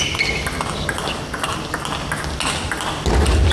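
Table tennis rally: the ball clicks sharply and irregularly off the bats and the table. There is a short high-pitched tone at the start, and a loud low rumble comes in near the end.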